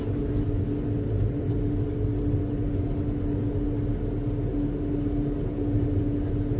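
Johnston mechanical street sweeper at work, heard from inside its cab: the engine and sweeping gear run with a steady drone and an even hum.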